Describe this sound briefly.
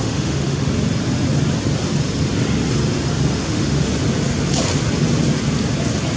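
Steady low rumbling background noise with a faint low hum, with no clear animal calls standing out.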